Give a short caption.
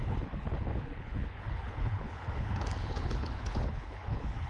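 Wind buffeting the microphone of a camera on a moving road bicycle, a loud uneven low rumble.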